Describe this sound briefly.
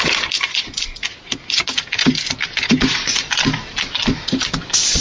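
Rapid, irregular metallic clicks and taps of hand tools, a grease gun and a spanner, working grease nipples on a grader's hydraulic pivots.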